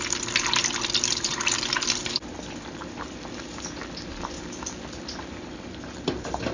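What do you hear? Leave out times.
Breaded banana-blossom fillets deep-frying in hot oil.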